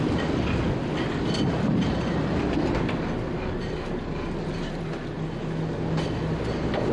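Steady low rumble of a motor yacht's inboard engines idling, with a few scattered knocks and clicks from someone moving about on board.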